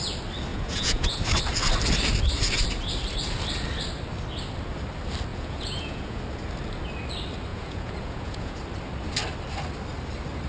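Small birds chirping faintly in woodland. About one to two and a half seconds in there is a burst of rustling and light clicks, with one more click near the end.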